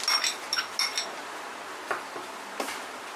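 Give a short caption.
A spoon stirring and scraping a thick spice-and-oil marinade in a bowl, with sharp clinks against the bowl's side.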